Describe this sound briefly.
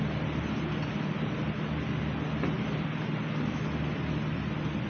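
A few light clicks of a screwdriver and small metal parts against a sewing machine motor's housing as the carbon-brush screws are worked loose.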